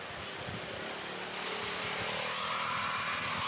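Mitsubishi Xpander's engine revving while its front tyre spins on the wet road, with a hissing wheelspin sound that builds from about halfway through and drops off near the end. The tyre has lost grip on a surface the narrator believes is slicked with spilled diesel.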